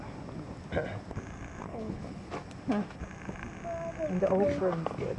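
A wood fire crackling softly, with scattered small clicks and pops. Faint, brief voice-like sounds come and go in the background.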